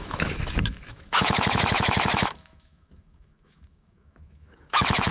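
Airsoft electric rifle firing on full auto: a burst of about a second at roughly thirteen shots a second, then a short burst of about five shots near the end.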